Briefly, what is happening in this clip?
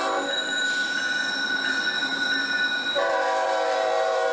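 A GE ES44AC diesel locomotive's air horn sounds a series of long and short blasts, warning for a road crossing.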